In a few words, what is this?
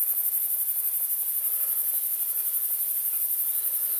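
insects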